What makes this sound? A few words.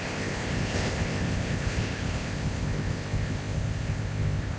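ocean waves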